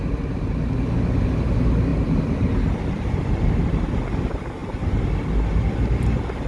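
Car driving along a road, heard from inside the cabin: a steady low rumble of tyres and engine.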